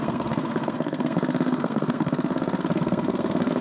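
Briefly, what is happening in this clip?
5 hp Briggs & Stratton flathead single-cylinder four-stroke go-kart engine running steadily.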